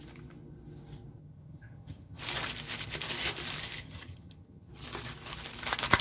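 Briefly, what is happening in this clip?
Plastic-backed adult diaper (ABU Bunnyhopps) crinkling and rustling as it is handled close to the microphone, in irregular bursts with sharp crackles.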